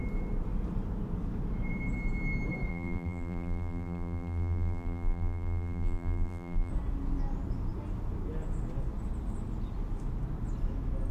Bells in The Walled Garden, Ledbury, Herefordshire, UK - In the Walled Garden
MixPre 6 II with 2 Sennheiser MKH 8020s. The microphones are in a 180 degree configuration and placed on the floor to maximise reflected sound capture.